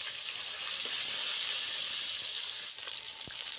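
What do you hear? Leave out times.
Fish steaks frying in hot oil in a kadai: a loud, steady sizzle from fish freshly put into the oil.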